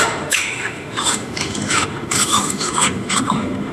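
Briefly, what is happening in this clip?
Metal spoon scraping built-up frost off the inside of a freezer.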